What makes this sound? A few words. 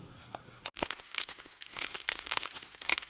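ratchet wrench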